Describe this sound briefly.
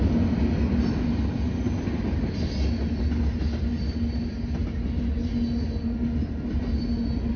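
Union Pacific freight cars rolling past close by, a steady heavy rumble with the clatter of wheels over the rails and short high-pitched wheel squeals now and then.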